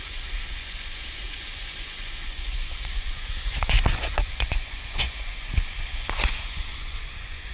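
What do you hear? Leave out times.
Small waterfall splashing over a mossy rock face into a shallow stream.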